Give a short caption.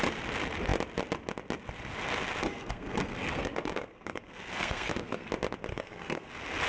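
Aerial firework shells launched and bursting in a continuous barrage.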